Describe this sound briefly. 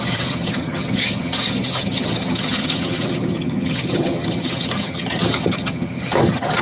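Dry raffia bows rustling and crinkling as they are handled.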